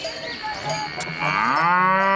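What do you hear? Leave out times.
Cattle bells clanking steadily as a herd of cattle mills about.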